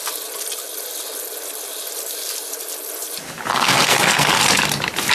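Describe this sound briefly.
Kitchen sounds: water splashing in bursts.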